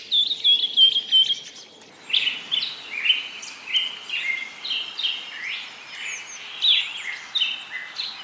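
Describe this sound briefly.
Small songbirds singing: rapid high trills and chirps repeated over and over.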